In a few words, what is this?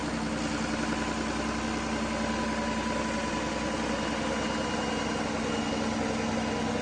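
diesel engine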